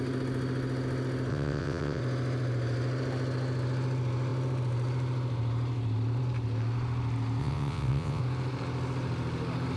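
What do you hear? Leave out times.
Naturally aspirated Detroit Diesel 12V71 two-stroke V12 in a 1975 Peterbilt, straight-piped through dual 6-inch stacks, running loud and steady as the truck drives off. Its low note shifts in pitch a few times.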